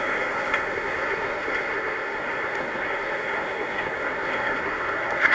Underwater hydrophone recording of boats exiting South Haven Harbor to Lake Michigan